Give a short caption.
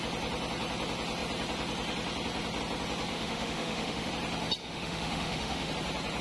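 Sawmill machinery running steadily: the band saw and its log carriage drive making a continuous loud mechanical drone with a low hum.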